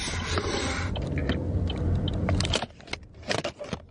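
Car cabin noise while driving: a low engine and road rumble that drops away suddenly near three seconds in, followed by a few sharp clicks or knocks.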